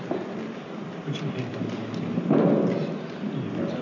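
Low background murmur of a banquet hall, with a sudden dull thump about two and a half seconds in that fades away over about a second.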